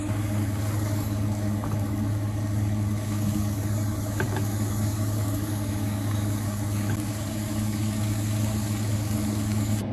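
Steady low hum of kitchen appliances running during stovetop cooking, with a faint even hiss and a few light clicks.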